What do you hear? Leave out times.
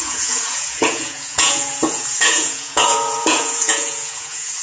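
Spice paste sizzling in hot oil in an aluminium wok, with a metal spatula scraping and clicking against the pan as the paste is stirred.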